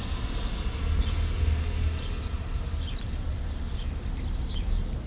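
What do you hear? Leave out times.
Outdoor ambience.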